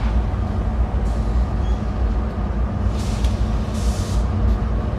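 Steady low rumble of BNSF freight diesel locomotives, with two short hisses about three and four seconds in.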